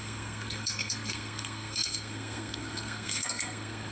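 Light metallic clinks and taps of steel compressor gearbox parts being handled and fitted by hand: a few scattered clinks, with a small cluster about three and a half seconds in, over a steady low hum.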